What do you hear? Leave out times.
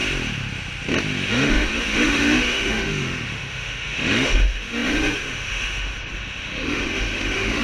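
Dirt bike engine revving hard up and down on the throttle.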